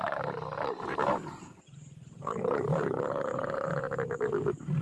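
Leopards growling while mating: a long rasping growl, rising then falling in pitch, that breaks off about a second in, a second long growl from about two and a half seconds in, and a short snarl at the very end.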